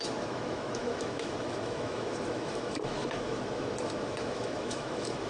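A handful of short, light clicks and knocks at uneven intervals, the sharpest a little past the middle, over a steady background hiss.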